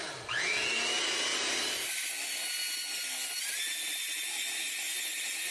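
Black+Decker electric hand mixer running, its beaters churning mashed sweet potato, butter and eggs in a glass bowl. The motor whine dips about half a second in and spins back up, the lower churning noise drops away about two seconds in, and the whine steps up slightly in pitch near the middle.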